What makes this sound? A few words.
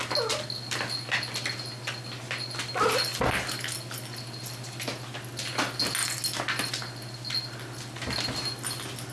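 puppy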